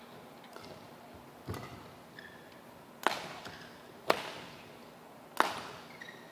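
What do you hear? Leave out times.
Badminton rally.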